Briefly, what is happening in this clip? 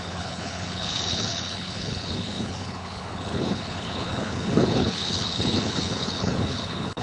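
Self-propelled Dewulf Mega R3000 potato harvester at work, its diesel engine running with a steady drone, with irregular louder swells and a few short knocks.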